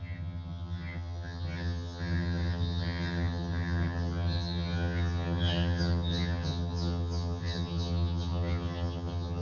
Soundscapes > Nature
An ambience recording at Middleton Lakes, Staffordshire. Day time. Recorded with a Zoom F3 and 2 Em272Z1 Omni directional mics.
recording, nature, ambience, birds